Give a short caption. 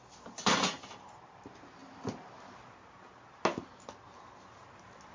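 Knocks and clatter from handling an opened welder's sheet-metal housing and its cables: about seven separate sharp knocks.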